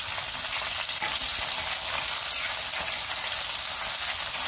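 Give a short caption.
Sliced onions sizzling in hot oil in a stainless-steel kadai, stirred with a metal spoon that clinks against the pan now and then. The sizzle slowly eases.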